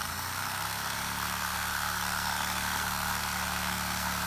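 A Lego vacuum engine runs under suction from a household vacuum cleaner on its low setting, with the air hiss of the vacuum underneath. It comes up to speed over the first second or so, then runs steadily with its throttle pinned nearly full to break in the new piston.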